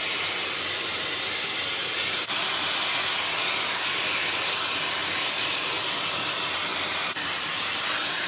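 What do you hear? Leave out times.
OHJUMP T9 brushless high-speed hair dryer with its diffuser fitted, running steadily and blowing air with a continuous high hiss that shifts a little as the dryer is moved around the head.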